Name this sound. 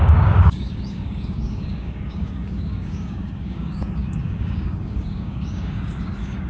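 jet engine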